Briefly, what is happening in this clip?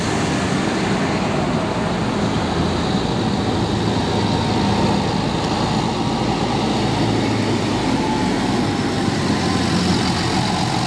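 Large modern farm tractors driving past one after another, their diesel engines running steadily with a loud, continuous hum.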